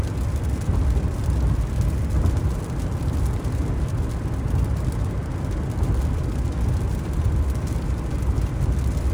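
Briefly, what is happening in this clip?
Steady low rumble of road noise inside a car driving at highway speed on wet pavement.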